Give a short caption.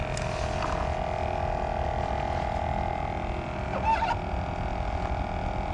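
Steady electric hum of a small motor.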